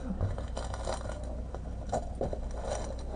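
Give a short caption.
Paper wrapping and a plastic sleeve crinkling and rustling as a rolled canvas is unwrapped and handled.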